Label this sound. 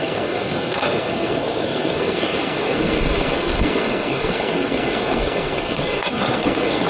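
ferro rod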